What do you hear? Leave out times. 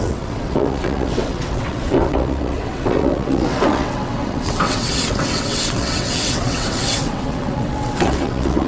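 Pizza-making work over a steady low hum of kitchen equipment.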